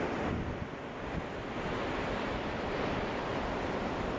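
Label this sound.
ocean waves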